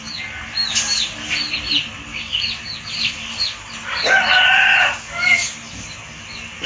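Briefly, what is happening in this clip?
Birds chirping in the background: many short, high, falling chirps throughout.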